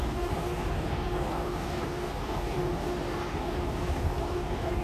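A river boat's engine running steadily, heard on board: a constant low rumble with a steady hum over it.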